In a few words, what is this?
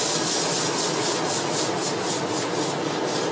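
scrubbing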